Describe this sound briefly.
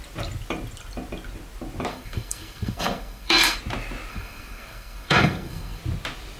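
Kitchen clatter of a kettle, cups and crockery being handled on a counter: a run of small knocks and clinks.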